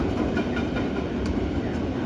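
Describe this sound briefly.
Freight train of double-deck car-carrier wagons rolling past with a steady rumble.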